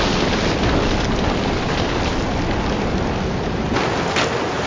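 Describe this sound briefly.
Tornado wind and rain battering a car, heard from inside the cabin: a dense, steady roar.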